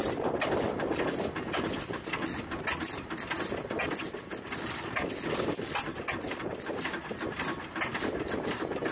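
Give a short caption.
Antique stationary gas engines, a 6 hp Galloway hit-and-miss engine and a Fairbanks Morse, running.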